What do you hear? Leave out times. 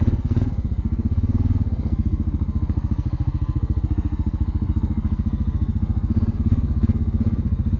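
Honda 350 ES ATV's single-cylinder engine running under way, its pitch rising and falling a little.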